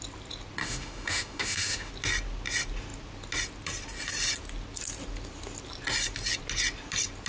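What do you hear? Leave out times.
Fingers scraping and wiping rice off a ceramic plate.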